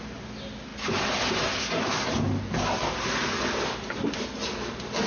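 A cardboard shipping box being handled and tilted while a shrink-wrapped box set is slid out of it: irregular scraping and rustling of cardboard with a few light knocks, starting about half a second in.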